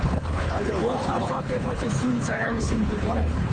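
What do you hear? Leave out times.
Wind buffeting the microphone over engine and traffic noise while moving along a street.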